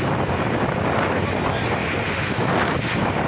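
Wind rushing over a phone microphone carried in a moving vehicle: a loud, steady, rumbling noise.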